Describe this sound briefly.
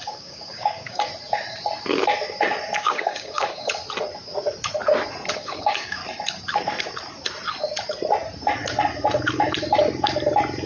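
A person chewing unripe nhót (Elaeagnus latifolia) fruit.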